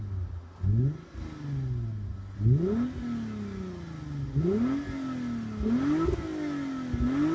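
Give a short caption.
Car exhausts revving.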